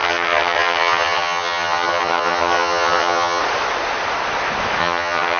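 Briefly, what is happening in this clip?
Surf breaking on a shore.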